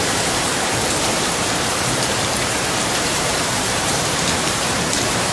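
Rain falling steadily onto a flooded street: an even hiss with a few sharper drop ticks.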